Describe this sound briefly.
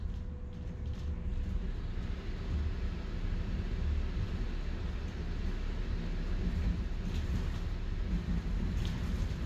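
London bus on the move: a steady low engine drone with road rumble, the hum holding about the same pitch throughout.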